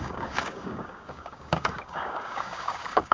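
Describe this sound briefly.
A kayak being dragged over snow and launched onto the river: the hull scrapes and rustles, with irregular knocks and a paddle clunking against it.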